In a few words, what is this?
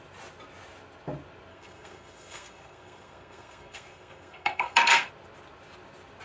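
bandsaw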